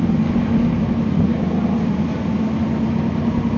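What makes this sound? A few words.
bus engine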